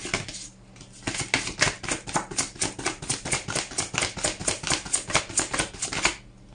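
A deck of tarot cards being shuffled by hand: a quick run of card clicks and slaps, about eight a second. There is a brief pause about half a second in, and the shuffling stops about a second and a half before the end.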